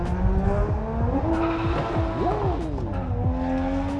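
Ford Mustang Cobra's engine revving as the car pulls away, its pitch climbing in steps, dropping about three seconds in, then holding steady.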